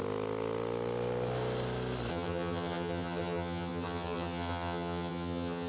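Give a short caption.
BMW R1200GS's boxer twin engine under way, its pitch climbing under acceleration and falling off again and again, with several sudden drops as gears change or the throttle closes into bends.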